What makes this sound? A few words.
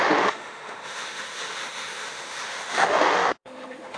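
cutting torch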